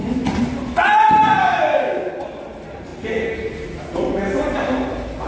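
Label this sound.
shout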